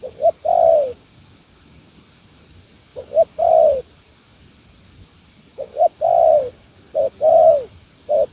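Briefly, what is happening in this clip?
Spotted dove cooing in repeated phrases, six in all. Each phrase is one or two short notes running into a longer coo that falls in pitch.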